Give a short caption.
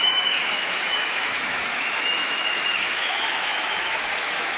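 Large concert-hall audience applauding, with whistles rising above the clapping.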